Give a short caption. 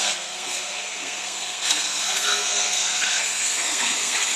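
Pressure washer spraying a jet of water onto a car's foamed body panels: a steady hiss of spray over a steady machine hum.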